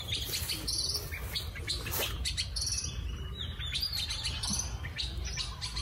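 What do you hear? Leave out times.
Small birds chirping and calling, many short calls overlapping throughout, over a steady low rumble.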